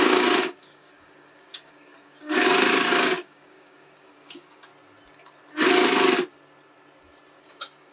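Electric sewing machine running in three short stitching bursts, each under a second, with pauses between them. Faint clicks sound in the gaps.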